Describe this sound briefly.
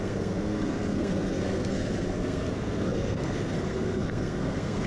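Wind on the microphone and choppy sea water sloshing around a kayak.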